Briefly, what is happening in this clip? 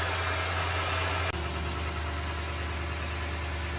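Toyota Tundra's 5.7-litre V8 idling shortly after a cold start, with a K&N air filter fitted.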